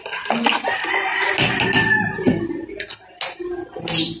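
A rooster crowing once, a drawn-out call starting about a second in, mixed with sharp clicks and knocks from a plastic bottle and spoon being handled over a plastic bowl.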